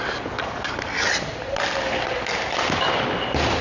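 Hockey stick and puck on ice: a run of sharp clicks and knocks as the puck is handled and shot on the goalie and stopped, the loudest crack a little before halfway. Skate blades scrape the ice briefly about a second in.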